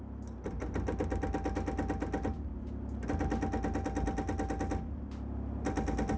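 Hydraulic breaker on a 1.5-tonne Kubota KX19-4 mini digger hammering in rapid, evenly spaced blows, in three bursts with short pauses between them. The digger's engine runs underneath.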